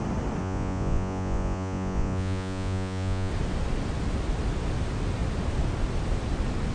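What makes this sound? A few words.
pink noise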